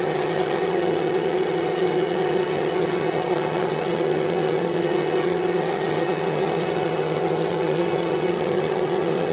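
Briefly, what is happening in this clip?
Cat 289D3 skid steer's diesel engine running steadily as the machine pushes dirt with its dozer blade, heard from inside the closed cab, with a steady hum.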